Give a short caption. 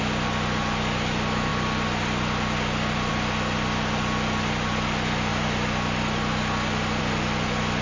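Honda EB6500X generator's single-cylinder GX390 engine running steadily.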